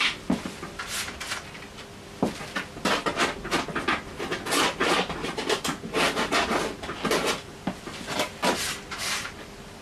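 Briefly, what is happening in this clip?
Palette knife scraping and dabbing thick paint onto a stretched canvas: a run of short, irregular scrapes.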